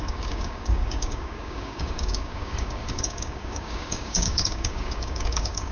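Typing on a computer keyboard: a fast, irregular run of light key clicks with brief gaps between words.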